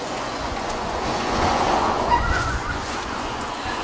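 Outdoor ambience with wind buffeting the microphone, a steady rush with low rumbling gusts. A brief faint chirp comes about two and a half seconds in.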